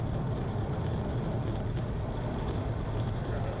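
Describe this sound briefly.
Steady, loud wind rush buffeting the camera microphone on a bicycle coasting downhill at around 35 mph.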